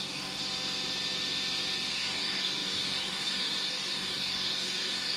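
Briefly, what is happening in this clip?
Esse-Effe sliding-table panel saw ripping a paulownia log slab lengthwise with its circular blade.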